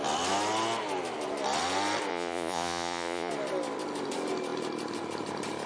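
Echo PB1000 leaf blower's two-stroke engine revved up and down about three times on the throttle trigger, then settling to a steady idle about four seconds in. It picks up quickly on the throttle, running cleanly after its carburettor high and low screws were adjusted.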